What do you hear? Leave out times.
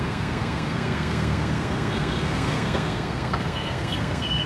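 Busy street traffic, mostly motor scooters with an electric bus going by, heard as a steady din of engines and tyres.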